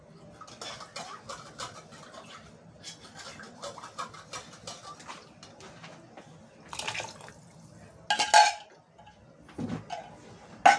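Kitchen dishes and utensils clattering and clinking in scattered knocks, with two louder clashes about eight seconds in and near the end.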